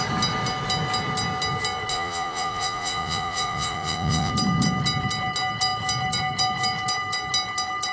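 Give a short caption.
Level-crossing warning bells ringing in a fast, steady series of strikes while an NS InterCity train passes over the crossing.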